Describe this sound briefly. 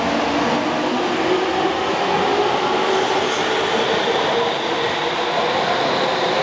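Electric train accelerating away, its motor whine made of several tones that climb slowly in pitch, over a steady rumble of wheels on rail.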